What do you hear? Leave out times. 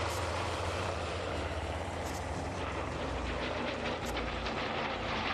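Douglas DC-6's four Pratt & Whitney R-2800 radial piston engines and propellers droning steadily as the airliner flies past.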